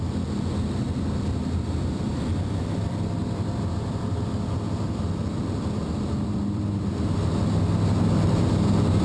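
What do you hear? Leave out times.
Bristell light sport aircraft's piston engine and propeller running steadily in flight, heard from inside the cockpit.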